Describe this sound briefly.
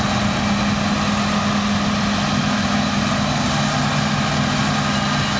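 Claas Lexion 740 combine harvester working under load while cutting wheat: a steady engine drone with fainter high whines from its drives.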